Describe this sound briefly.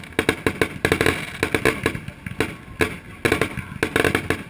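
Aerial fireworks going off in a rapid, continuous barrage: dense clusters of sharp bangs and pops.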